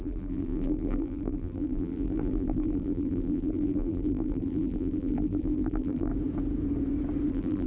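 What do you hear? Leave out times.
Wind buffeting a camera microphone on a moving bicycle: a steady loud rumble with light rattles and clicks from the bike rolling over the pavement.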